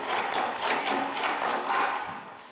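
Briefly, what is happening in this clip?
Steel scraping on the steel driveshaft yoke as burrs are cleaned out of the U-joint bores with a hand tool, in short bouts with small knocks.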